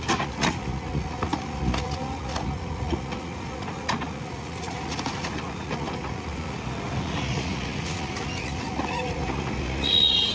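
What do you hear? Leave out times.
JCB 3DX backhoe loader's diesel engine running under load with a steady whine while the backhoe bucket digs at tree roots, with repeated sharp knocks and cracks of the bucket striking roots and soil.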